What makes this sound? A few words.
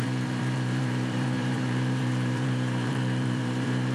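outboard motor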